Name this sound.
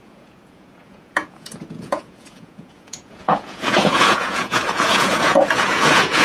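paper towel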